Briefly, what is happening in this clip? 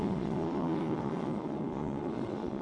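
Outboard-powered boats running through the inlet: a steady engine drone mixed with the rush of water and wind.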